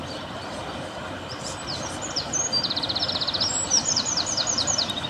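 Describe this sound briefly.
Birdsong.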